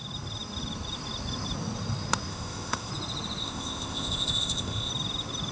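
Crickets and other insects singing in a steady chorus of high trills, with one pulsed chirping trill growing stronger around the middle. A few sharp clicks cut through it, the loudest nearly two and a half seconds in.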